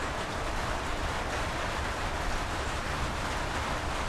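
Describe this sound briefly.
Wabeco D6000 bench lathe running steadily, turning a spindle held between the 4-jaw chuck and a live center; an even, rain-like hiss with no clear tone.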